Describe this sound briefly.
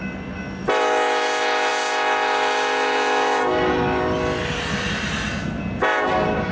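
Union Pacific diesel locomotives rolling past, their engines and wheels rumbling steadily.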